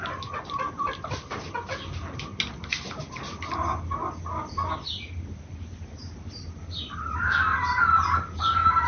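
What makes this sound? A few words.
chicken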